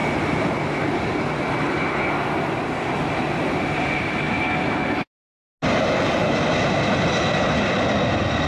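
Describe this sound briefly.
Jet airliner engines running at low power while the aircraft taxis.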